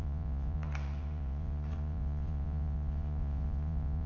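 Loud, steady electrical mains hum with a stack of buzzing overtones, with two faint knocks about one and two seconds in.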